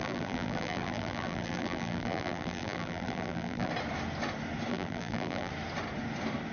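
A single-acting 9-ton hydraulic pile hammer striking a pile about every one and a half seconds, five blows in all. The piling rig's engine hums steadily underneath.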